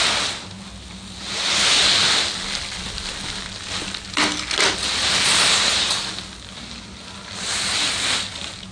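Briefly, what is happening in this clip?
Small sharp clicks of the buttons on a Xiaomi Mijia portable electric air pump being pressed to set the pressure.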